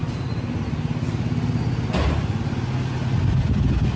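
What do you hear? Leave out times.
A motor vehicle engine idling steadily.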